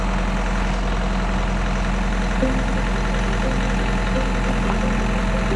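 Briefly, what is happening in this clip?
Kubota KX057 mini excavator's diesel engine running steadily.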